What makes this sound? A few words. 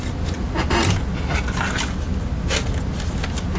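trading cards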